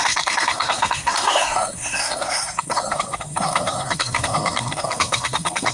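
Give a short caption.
Waterhen calling.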